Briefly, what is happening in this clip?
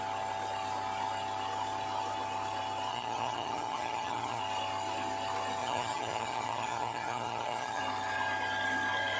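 Electric mixer grinder running steadily, its blades churning thick donut batter in a steel jar.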